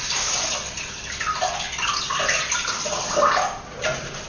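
Water from a kitchen tap running and splashing in a pot at the sink. It stops near the end.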